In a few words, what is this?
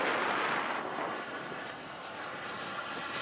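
model jet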